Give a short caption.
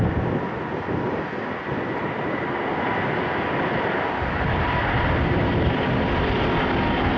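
Airbus A350-900's two Rolls-Royce Trent XWB turbofans at takeoff thrust.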